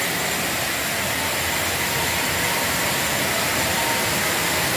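Steady rushing of water at a river weir, an even noise with no separate splashes or knocks standing out.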